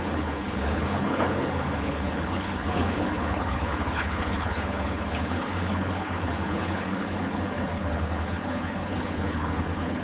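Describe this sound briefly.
Heavy diesel excavators and a tracked mobile crusher running together: a steady deep engine drone with a few faint knocks mixed in.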